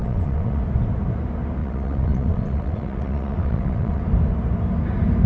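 Steady low rumble of wind and breaking surf on an outdoor microphone.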